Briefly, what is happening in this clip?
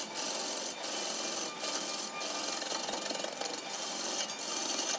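Wood lathe turning a large wooden blank while a hand-held gouge cuts into it: a continuous rasping of the tool on the spinning wood over a steady whine.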